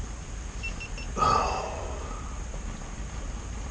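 A man's frustrated sigh, one short breathy exhale about one and a half seconds in, over a steady low hum.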